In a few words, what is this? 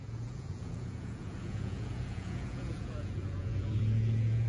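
pickup truck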